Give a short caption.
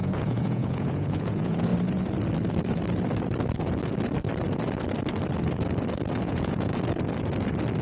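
KTM 1290 Super Adventure's V-twin engine pulling hard.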